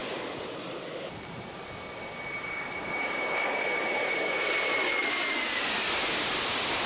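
Jet noise from a formation of four Mitsubishi T-2 trainers, each with twin Adour turbofans, flying over. A thin high whine rides over the jet roar and slides down in pitch in the last couple of seconds, while the roar grows louder through the second half.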